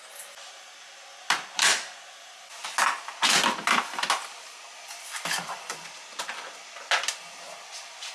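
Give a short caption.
Panasonic drum-type washing machine being loaded and set: a run of knocks and clicks as it is handled.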